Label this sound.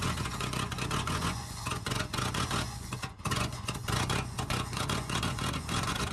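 truck engine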